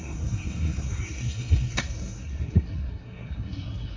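A golf wedge striking the ball once in a chip shot, a sharp click about two seconds in, followed a moment later by a brief low thump. Birds chirp and wind rumbles on the microphone throughout.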